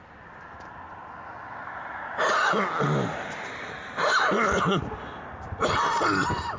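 A man coughing hard in three fits, about two, four and five and a half seconds in, with a sharp click near the end.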